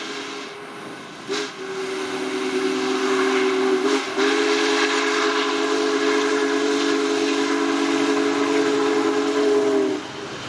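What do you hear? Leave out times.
Union Pacific Big Boy 4014 steam locomotive sounding its chime whistle in repeated blasts.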